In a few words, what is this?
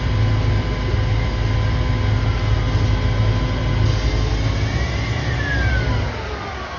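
vehicle engine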